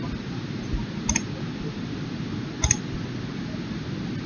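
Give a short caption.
Computer mouse clicking.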